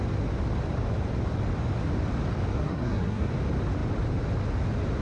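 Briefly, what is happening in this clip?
Light airplane on landing: a loud, steady rush of engine, propeller and airflow, heaviest in the low end.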